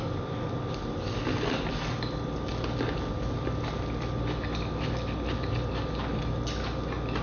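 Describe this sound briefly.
A person chewing seafood-boil food such as corn on the cob close to the microphone: faint, scattered mouth clicks and smacks over a steady electrical hum.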